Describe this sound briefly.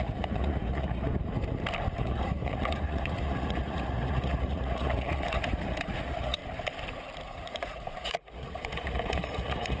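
Mountain bike riding a bumpy dirt trail, heard from a camera mounted on the bike.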